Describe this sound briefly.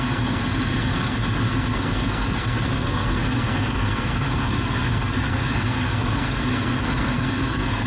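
Steady airflow noise in a Duo Discus glider cockpit under aerotow, with the tow plane's engine drone running underneath.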